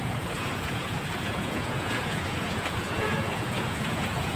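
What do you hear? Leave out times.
Heavy rain pouring steadily, a loud even hiss of downpour.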